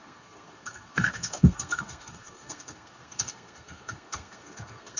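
Computer keyboard typing: faint, irregular key clicks that start about a second in and go on in uneven runs.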